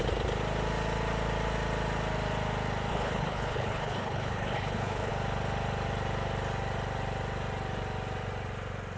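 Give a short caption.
17.5 hp single-cylinder Briggs & Stratton riding-mower engine.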